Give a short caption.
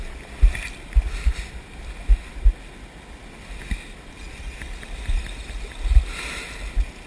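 Shallow river water sloshing and splashing around a wading angler, with frequent irregular low thumps of bumping on the camera housing.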